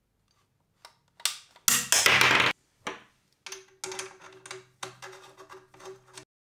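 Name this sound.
shotgun safety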